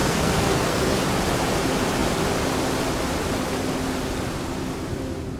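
Fast mountain river rushing and splashing over boulders, a steady hiss of white water that eases a little near the end.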